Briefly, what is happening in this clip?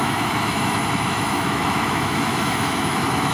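Claas Lexion 670 Montana combine harvester working in oats, cutting, threshing and spreading straw. Its engine and machinery run at a steady, unbroken drone throughout.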